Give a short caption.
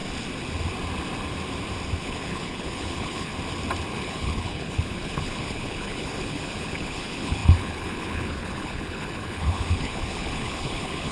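Steady rush of whitewater rapids heard from a kayak, with a few short knocks and splashes.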